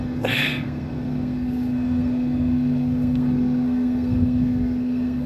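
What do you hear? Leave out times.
Carrier 30XA air-cooled screw chiller running.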